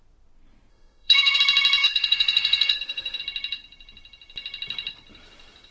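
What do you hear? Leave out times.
Phone alarm going off with a trilling, bell-like ringtone in two loud bursts.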